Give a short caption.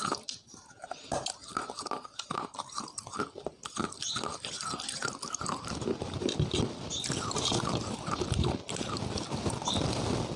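Close-miked biting and crunching of brittle, chalky white pieces, with many sharp crisp cracks.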